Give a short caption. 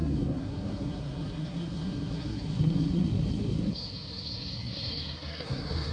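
Motorcycle engines passing through a bend one after another, revving and rising and falling in pitch as the riders go through the gears, with a car among them. The sound jumps abruptly several times as short takes are cut together.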